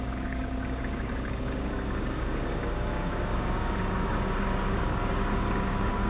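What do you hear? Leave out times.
Bodega TWW45 dual-zone 12-volt compressor fridge moving its refrigerant from one compartment to the other.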